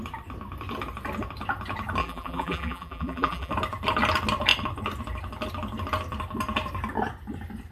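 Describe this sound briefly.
Water dripping and trickling from an opened brass zone-valve body on a hot-water heating line, with small clicks of brass parts being handled.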